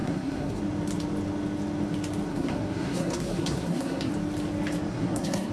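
Oiled hands kneading and shaping soft dough: faint wet squishes and small sticky clicks, more of them in the second half, over a steady low hum.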